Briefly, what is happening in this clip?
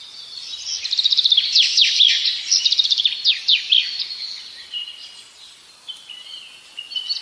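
A songbird singing.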